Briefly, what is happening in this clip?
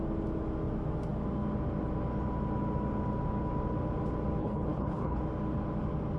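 Solaris Urbino 12 III city bus running with its diesel engine and ZF automatic gearbox, a steady drone whose tones rise and fall gently in pitch.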